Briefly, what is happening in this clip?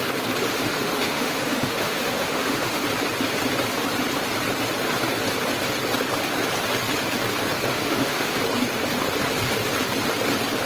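Small rocky stream running over stones and spilling down a short cascade: a steady, even sound of flowing water.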